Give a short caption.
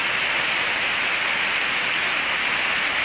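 Steady rushing noise of heavy rain and muddy floodwater running over a yard and road, unbroken throughout.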